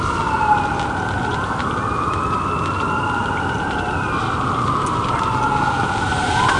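Emergency siren wailing in the distance, its pitch sliding slowly up and down over a few seconds at a time. A sharp click comes near the end.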